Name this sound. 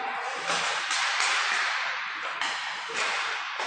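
hockey puck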